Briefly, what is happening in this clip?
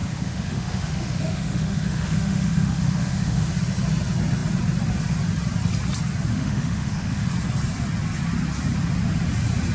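Steady low rumble of a motor running continuously, with a couple of faint clicks.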